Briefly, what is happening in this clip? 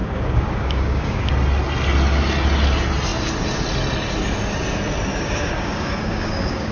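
Outdoor background noise with a passing vehicle.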